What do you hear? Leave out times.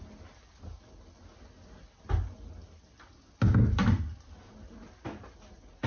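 Irregular knocks and clunks of a glass blender jar being handled, set down on its base and the counter and picked up again.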